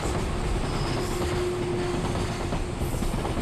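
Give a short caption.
Container freight train's wagons rolling past, wheels clattering steadily over the rail joints.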